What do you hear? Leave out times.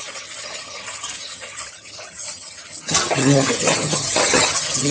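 Onions, mint and green chillies sizzling in hot oil in an aluminium pressure cooker while being stirred with a ladle.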